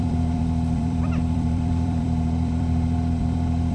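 Car engine idling steadily, with a brief faint high chirp about a second in.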